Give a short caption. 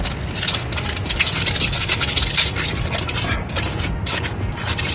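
Small steel trowel scraping and spreading wet cement mortar over a brick base, in quick, irregular strokes.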